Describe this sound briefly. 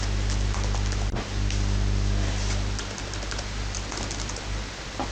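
Computer keyboard typing.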